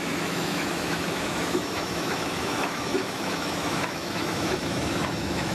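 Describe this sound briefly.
Heidelberg Speedmaster SM 52 five-colour sheet-fed offset press running, a steady mechanical noise.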